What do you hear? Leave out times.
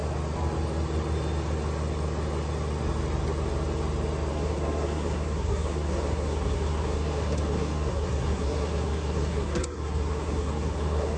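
Kubota BX2380 sub-compact tractor's three-cylinder diesel running steadily, driving a front-mounted Kubota BX2816 snowblower as it throws snow.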